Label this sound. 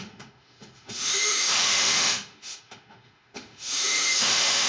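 power drill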